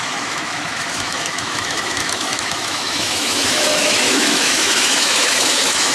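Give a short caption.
G-scale model train rolling along garden railway track, heard from the caboose: the wheels running on the metal rails, with a faint steady whine.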